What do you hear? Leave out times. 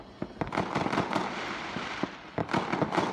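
Many fireworks going off at once.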